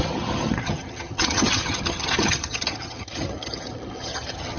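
A hand rummaging through a plastic storage drawer full of small craft items: irregular rustling and crinkling with light clattering knocks, the sharpest about one and a half seconds in.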